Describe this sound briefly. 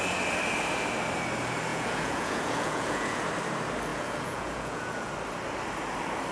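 Steady street traffic and road noise heard from a moving bicycle.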